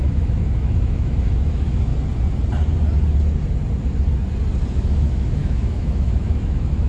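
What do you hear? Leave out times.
A Mercedes-Benz OH 1526 NG coach's diesel engine and road noise heard from inside the cabin while driving: a steady low rumble.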